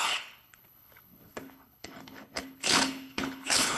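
Cordless power driver spinning out bolts on an engine block's accessory bracket. It runs briefly at the start, then gives light clicks and a low hum, then runs again a little before the end.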